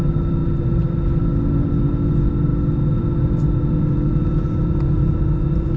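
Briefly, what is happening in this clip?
Airbus A320 taxiing, heard inside the cabin: the jet engines running at taxi idle as a steady low rumble with a steady whine over it. One lower tone slowly climbs in pitch throughout.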